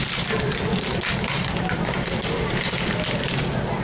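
Kitchen knife cutting through a firm slab of fudge and pressing down onto the paper beneath, making scattered short crackling clicks as the blade and paper crinkle.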